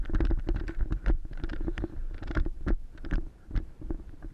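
Irregular knocks, scrapes and rustles of a body-worn action camera as its wearer moves through dry grass and brush, over a low rumble. The knocks are loudest near the middle.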